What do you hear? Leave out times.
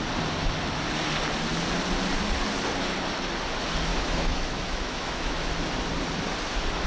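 Surf and wind rushing steadily.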